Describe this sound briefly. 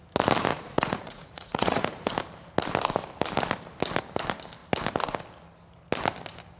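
Rifle gunfire with blank ammunition.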